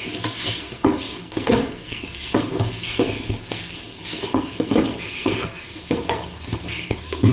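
Light irregular clicks and taps of a plastic graphics-card fan shroud and its cable being handled and fitted against the card's finned metal heatsink, about one or two a second, the loudest about two seconds in.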